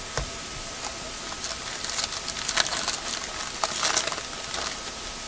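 Foil wrapper of a baseball card pack being torn open and crinkled, faintly, mostly in the middle of the stretch, with a single small click near the start.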